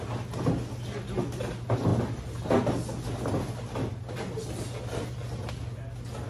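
Gym sparring with boxing gloves: irregular thuds and slaps of punches landing, and bare feet shuffling on the ring canvas, over a steady low hum. The loudest thuds come about one second and two and a half seconds in.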